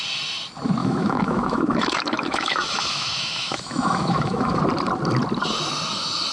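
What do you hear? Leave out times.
A scuba diver breathing underwater through a regulator: a steady hiss on each inhalation.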